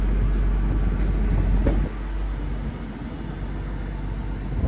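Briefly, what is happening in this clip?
Diesel engine of a lorry-mounted crane truck running steadily, its loudness swelling and dipping as the crane works, with a few sharp knocks.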